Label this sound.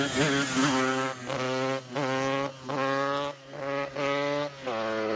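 motorcycle engine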